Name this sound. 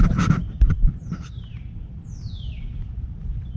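bird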